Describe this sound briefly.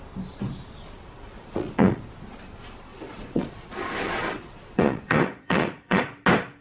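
Solid wood cot frame being knocked together at its joints: a few scattered knocks and a short scrape of wood sliding.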